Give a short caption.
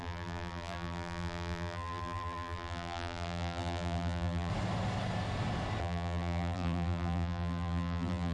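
Diesel engines of large farm tractors running steadily under load while pushing and packing chopped corn silage on a pile.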